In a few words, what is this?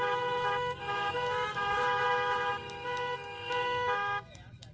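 car horn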